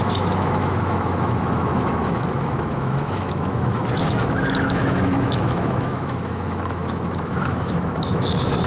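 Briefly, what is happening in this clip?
SEAT León FR engine and road noise heard from inside the cabin on a track lap.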